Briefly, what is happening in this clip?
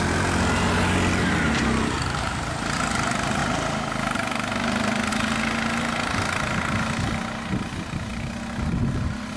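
Small engines of three-wheeler auto-rickshaws running close by, steady and loud.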